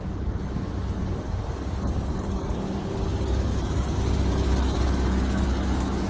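Engine of a lifted off-road Volkswagen Beetle running as the car drives slowly past, a steady hum that grows louder as it comes alongside, then cuts off abruptly near the end.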